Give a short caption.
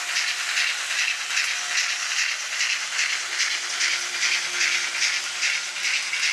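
Steam locomotive chuffing at a steady, even beat, each beat a hiss of exhaust steam.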